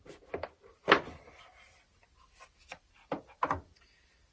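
Product box being opened by hand: the lid and packaging knock and rub against each other and the desk, with a sharp knock about a second in and two more a little after three seconds.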